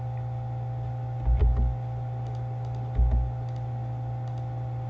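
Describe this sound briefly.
Steady electrical hum.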